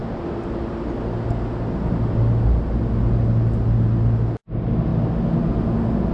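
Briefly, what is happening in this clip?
Steady low electrical hum of a Hankyu electric train's on-board equipment while the train stands still.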